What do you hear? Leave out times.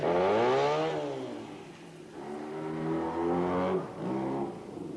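Motorcycle engine revving.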